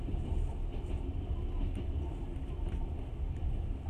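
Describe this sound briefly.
Steady low rumble of a moving passenger train running along the track.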